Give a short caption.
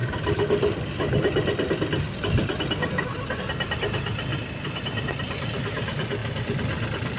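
Massey Ferguson 7235 tractor's diesel engine running steadily under load as it pulls a harrow across a field.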